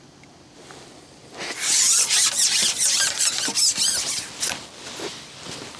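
Carbon fishing pole being shipped back after a hooked fish, its sections sliding with a rasping hiss for about three seconds from about one and a half seconds in, with a single sharp click near the end.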